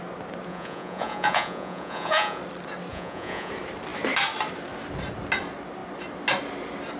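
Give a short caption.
Steel ruler and the 3D printer's aluminium bed clinking as the ruler is laid and moved across the bed to check it for flatness: about seven separate sharp metallic clicks, a few ringing briefly.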